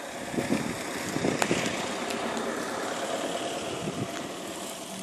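A car driving by on the road, its engine and tyre noise swelling and then easing off.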